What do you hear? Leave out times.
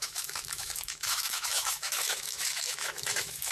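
Thin foil wrapper being peeled and crinkled off a chocolate egg by hand.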